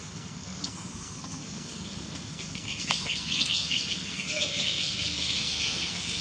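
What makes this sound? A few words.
bird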